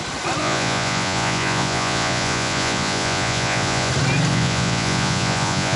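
Floodwater gushing and foaming over rubble in a flooded lane: a steady rushing noise with an even low throb beneath it.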